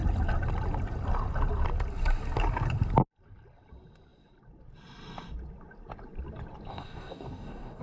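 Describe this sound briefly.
Scuba diver breathing through a regulator, heard underwater.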